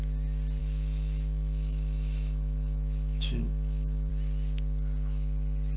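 Steady electrical mains hum, a constant low buzz with evenly spaced overtones.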